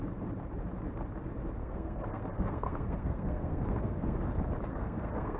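Steady low rumble of wind buffeting the microphone, with a vehicle running underneath.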